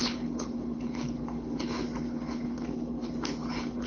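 Close-up chewing of a mouthful of Doritos tortilla chips with taco toppings: a loud crunch as the bite goes in, then irregular softer crunching. A steady low electrical hum runs underneath.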